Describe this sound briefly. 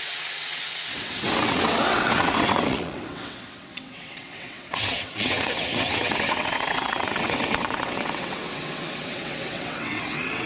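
Power sanding on the metal parts of a Honda air-conditioner compressor clutch, resurfacing them. First a rotary sanding disc rubs on metal with a steady hiss.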